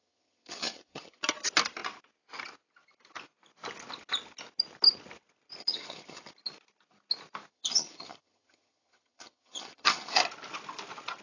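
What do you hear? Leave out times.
Manual hand-cranked die-cutting machine in use.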